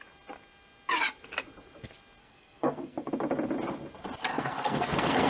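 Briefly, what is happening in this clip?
A short hiss of aerosol spray.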